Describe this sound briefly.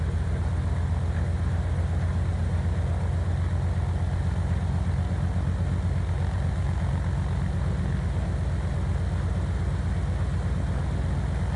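Antonov An-2's nine-cylinder radial piston engine running steadily at idle, its propeller turning, while it warms up after a cold start.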